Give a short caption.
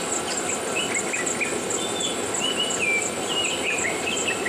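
Outdoor bush ambience: an insect's steady, evenly pulsing high-pitched trill, with small birds' short chirps and whistles scattered over it.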